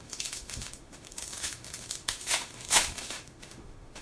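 2013-14 Panini Contenders hockey cards being flipped and slid one past another in the hand: a run of irregular, papery crinkling rustles, the loudest about three seconds in.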